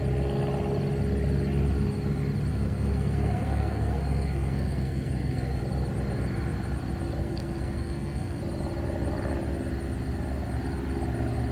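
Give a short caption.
Cessna 172's piston engine and propeller droning steadily as the plane approaches to land.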